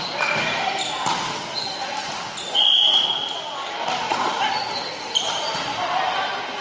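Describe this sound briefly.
Indoor volleyball play on a hardwood gym court: repeated sharp hits of the ball and short high squeaks of shoes on the floor, echoing in a large hall, over background voices.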